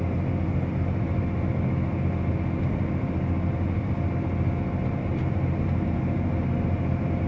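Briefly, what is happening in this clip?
Diesel engine of a John Deere tractor running steadily while driving across a field, heard from inside the cab as a constant low drone.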